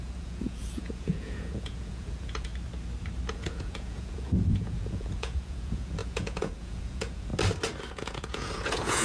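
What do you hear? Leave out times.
Scattered sharp plastic clicks from a toy foam-dart blaster being handled and aimed.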